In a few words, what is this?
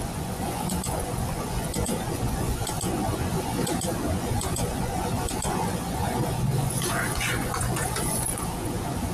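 computer mouse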